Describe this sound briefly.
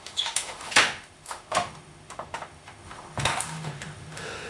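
Small screwdriver blade scraping, clicking and clinking against the corroded metal battery contacts and plastic walls of a toy's battery compartment, prying the contacts out. The clicks and scrapes come irregularly.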